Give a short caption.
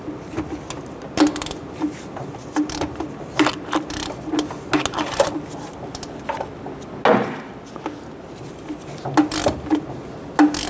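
Torque wrench ratcheting in short, uneven runs of clicks as the throttle body bolts are tightened to 16 foot-pounds.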